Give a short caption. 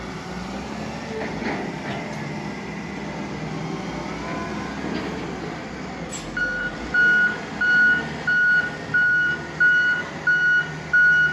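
Diesel machinery running while working silage.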